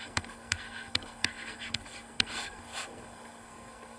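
Stylus writing by hand on a tablet: a series of sharp taps with short scratchy strokes between them, ending in a longer stroke about three seconds in.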